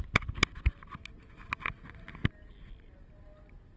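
A quick run of sharp knocks and clatter over about two and a half seconds as the kayak-mounted action camera is handled and turned, then it settles to a low background.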